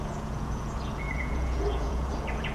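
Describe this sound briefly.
Night-time outdoor ambience under a steady low hum.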